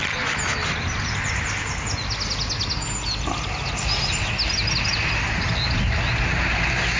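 Outdoor ambience: a low rumble of wind on the microphone, with small birds chirping and trilling in the background. A single soft thump comes a little past five and a half seconds in.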